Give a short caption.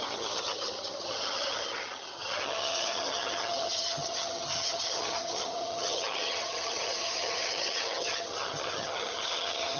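Handheld electric air blower running steadily, its air rushing through a robot vacuum's plastic dust bin to blow the fine dust off its screen.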